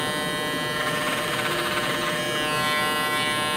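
Electric hair clippers running with a steady buzz, cutting a baseline guide into the hair at the back of the head.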